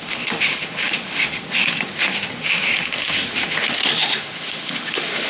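An exhaust valve servo motor being worked by hand and pulled free of its mount on a Ducati SuperSport 939: a quick run of small clicks, knocks and scrapes from the housing rattling against its bracket, dying down about four and a half seconds in.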